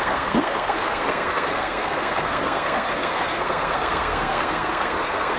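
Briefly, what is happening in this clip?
Small woodland stream flowing over rocks, a steady, even sound of running water.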